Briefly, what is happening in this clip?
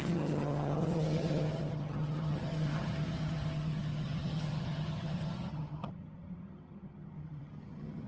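Race car engine at speed on a road course, its pitch climbing and dropping again and again as it revs through the gears.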